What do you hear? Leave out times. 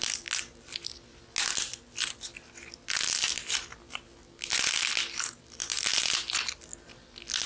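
Dried clay coating on a model sausage cracking, crackling and crunching as it is bent and peeled apart by hand, in repeated short bursts.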